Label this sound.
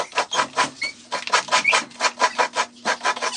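coconut grater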